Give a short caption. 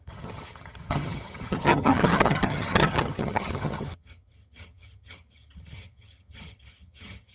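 Wood being sawn by hand.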